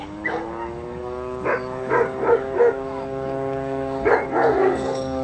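Dog barking in short quick runs of sharp barks, from excitement in the handler's view, over a steady held tone that stays on one pitch.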